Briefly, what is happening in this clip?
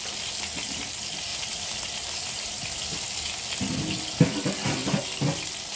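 Meatballs sizzling in oil in a frying pan.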